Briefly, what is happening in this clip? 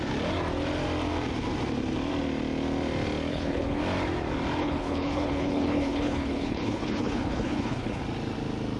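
Dual-sport motorcycle engine running while being ridden, its pitch rising and falling a little with the throttle.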